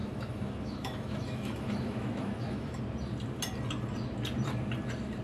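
A metal fork and spoon clinking against a ceramic bowl as instant noodles are stirred and lifted, a scatter of light clicks with the sharpest about three and a half seconds in. A steady low hum runs underneath.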